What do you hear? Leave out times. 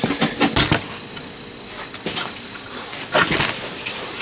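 Irregular light taps, clicks and scrapes from hands working on a PVC pipe fitted through a plywood panel.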